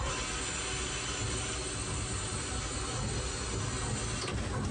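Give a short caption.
Steam locomotive hissing steam steadily.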